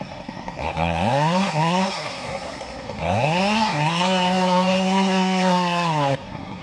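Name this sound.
chainsaw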